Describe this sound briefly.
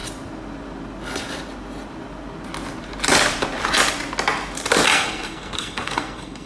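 A single sharp snip of scissors.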